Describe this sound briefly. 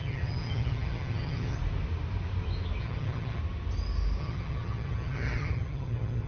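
Garden birds calling, bulbuls among them: short chirps and whistles repeat throughout.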